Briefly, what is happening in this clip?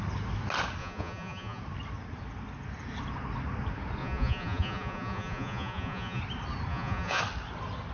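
Metal bat hitting pitched balls.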